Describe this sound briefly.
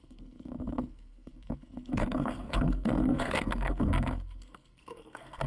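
Muffled underwater knocks and rushing bursts from a freediving spearfisher's movements and his speargun-mounted camera and gear. They come irregularly.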